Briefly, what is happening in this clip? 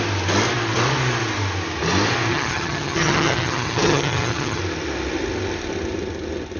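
The 1962 Alfa Romeo Giulietta Spider Veloce's 1.3-litre twin-cam four-cylinder is idling just after a cold start.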